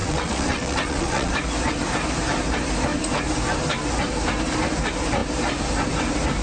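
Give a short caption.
Steam locomotive C.K. Holliday running, heard from the cab, with a steady rumble and rattle.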